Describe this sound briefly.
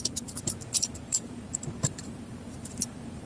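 Small plastic Lego pieces clicking against each other as hands sort through a loose pile of them.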